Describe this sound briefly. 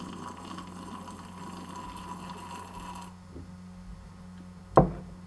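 Drinking from a glass.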